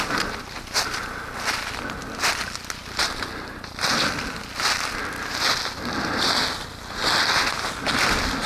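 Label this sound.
footsteps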